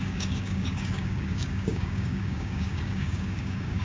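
Pencil on paper: faint short scratches and taps as a child draws dots into boxes on a worksheet, over a steady low background hum.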